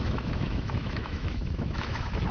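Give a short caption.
Wind buffeting the microphone in a steady low rumble.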